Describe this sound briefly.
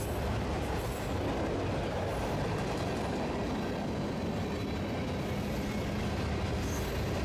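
Freight cars of a mixed manifest train, tank cars, boxcars and autoracks, rolling steadily past: a continuous rumble with the clatter of steel wheels on rail.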